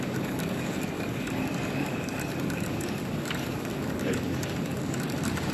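Fishing reel being cranked steadily to retrieve a spinnerbait: a low, even mechanical whirr with faint clicks.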